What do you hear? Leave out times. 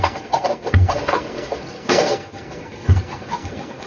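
Wooden rolling pin rolling out a round of wheat-flour dough on a floured wooden board.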